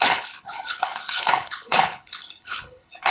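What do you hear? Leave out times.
Wet squishing of rice and curry being mixed and mashed by hand on a steel plate, in a quick run of short strokes.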